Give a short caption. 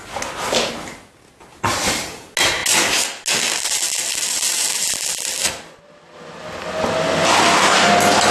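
Stick (SMAW) welding with 3/32 7018 rods on an ESAB 215ic: a few light knocks as the work is set.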